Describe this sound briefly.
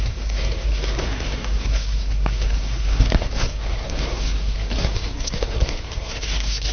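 Close-up rustling and scrunching of a frilly pink mesh cosmetic puff squeezed and rubbed between the fingers, with a few light knocks.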